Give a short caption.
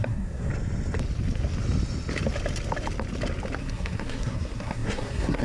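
Cross-country mountain bike riding fast down a loose rocky trail: tyres crunching over gravel and stones, with frequent sharp clatters and knocks from the bike jolting over bumps. Wind buffets the microphone with a steady low rumble.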